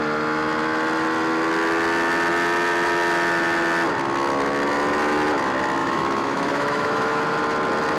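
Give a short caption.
Ducati 1098 sportbike's 1099 cc L-twin engine at full throttle on track.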